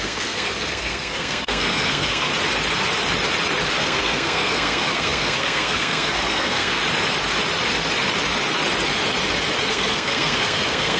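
Heavy hail and rain pouring down in a dense, steady hiss. It gets a little louder after a cut about one and a half seconds in.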